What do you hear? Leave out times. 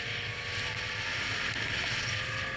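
2002 Yamaha SX Viper snowmobile's two-stroke triple engine running on the move, its pitch rising and falling as the throttle opens and eases off several times. It is loudest.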